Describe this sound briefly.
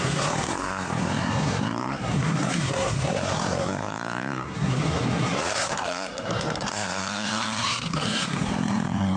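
Enduro dirt bike engines revving as the bikes ride past one after another on a grass and dirt track, their engine note rising and falling.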